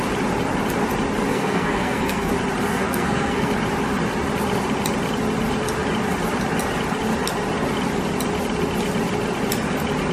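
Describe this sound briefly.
Steady low background hum with faint, scattered light clicks of metal knitting needles as stitches are knit.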